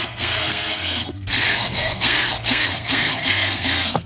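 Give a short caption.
Cordless drill driving screws into wooden panels, in a series of short runs of motor whine that rise and fall and stop abruptly.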